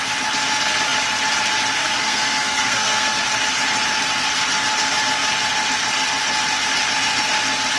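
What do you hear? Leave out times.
Small metal lathe running at a steady speed with a steady whine, turning a brass crown wheel blank while a light cut is taken.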